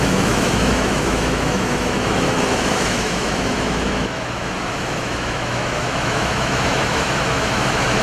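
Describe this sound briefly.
Steady roar of heavy tunnel-construction machinery running, with a low engine hum.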